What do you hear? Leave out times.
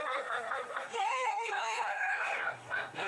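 Dogs whining and yipping in quick, high-pitched calls, with a couple of long held whines.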